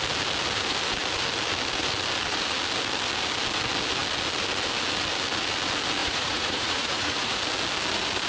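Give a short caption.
Three RGS Angry Volcano firework fountains burning at once: a dense, steady hiss of spraying sparks with fine crackle.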